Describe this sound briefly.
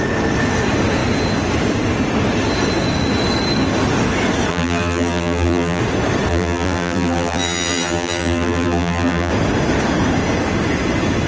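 Loaded container cars of a freight train rolling steadily across a steel truss railway bridge, with a constant heavy rumble.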